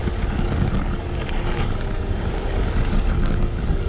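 Gravel bike rolling fast down a gravel forest track: tyres crunching and rattling over loose stones, with wind noise on the microphone.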